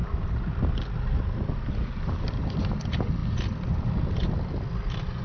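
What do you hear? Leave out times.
Wind buffeting the microphone as a loud, uneven low rumble, with a scatter of light clicks and taps as a fish ruler is handled and set down on the boat deck.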